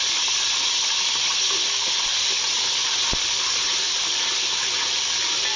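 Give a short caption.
Sliced onions sizzling steadily in hot oil as they brown in a metal pot, stirred with a steel ladle.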